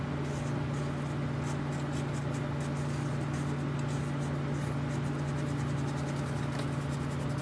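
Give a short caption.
Single-edge razor blade lightly scraping leftover glue residue off a glass LCD lens, many quick short scratching strokes, over a steady low hum.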